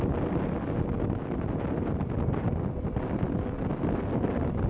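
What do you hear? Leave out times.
Yamaha snowmobile engine running under way.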